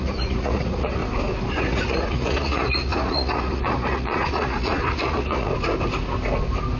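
Running footsteps crunching on snow, quick and uneven at about three a second, growing louder to a peak about three and a half seconds in and then fading. A faint steady electrical hum runs underneath.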